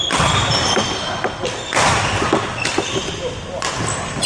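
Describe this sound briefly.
A badminton footwork and feeding drill in a large hall.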